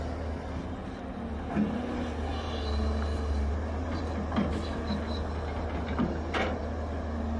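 Heavy diesel earthmoving machinery running steadily with a low rumble. Four sharp metal knocks come through it, the loudest a little past the middle.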